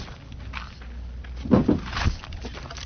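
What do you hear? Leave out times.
Footsteps on dirt and forest litter while firewood is carried, with three loud thuds and crunches.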